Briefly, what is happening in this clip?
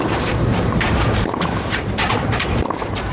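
Tennis rally on a clay court: tennis balls struck by rackets.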